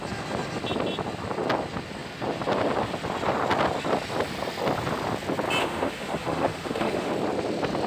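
Road traffic noise heard while moving along a busy road: small motorcycle engines running close by, with rushing air on the microphone.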